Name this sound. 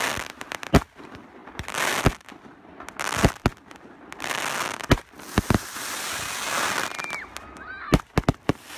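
fireworks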